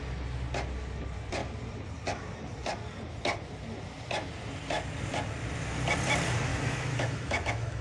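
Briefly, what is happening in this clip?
Canon G4100 inkjet printer running a colour copy: its mechanism whirs with many small clicks as the page is fed and printed.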